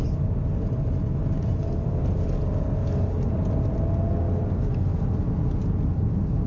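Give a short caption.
Porsche Cayenne's base turbocharged V6 petrol engine heard from inside the cabin, driven hard in Sport Plus mode.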